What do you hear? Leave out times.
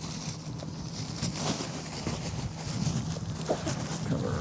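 Cloth blanket rustling as it is wrapped around a child, over a steady low hum, with faint voices now and then.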